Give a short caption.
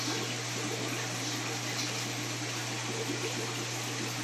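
Steady low hum of aquarium equipment with continuous bubbling and trickling from an air-stone bubble column in the tank.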